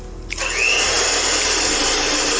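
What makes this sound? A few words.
hand mixer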